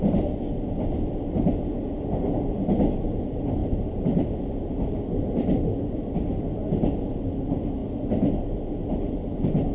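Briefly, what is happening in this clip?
Diesel railcar of a Hidaka Main Line local train heard from inside the carriage while under way: a steady low rumble of engine and wheels.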